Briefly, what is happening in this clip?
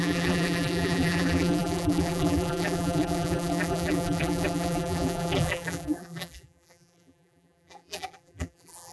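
Metal lathe turning a bolt, the cutting tool scraping through the metal over the motor's steady hum, with light ticks of swarf.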